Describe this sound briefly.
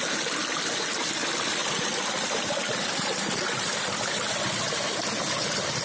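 Steady trickle of spring water running into a small stone-walled pool and out along a narrow runnel in the grass.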